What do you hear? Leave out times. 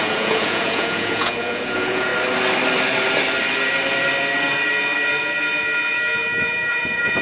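English Electric electric multiple unit passing close by and drawing away, its traction motors whining up in pitch as it gathers speed, over a steady ringing of level-crossing warning bells.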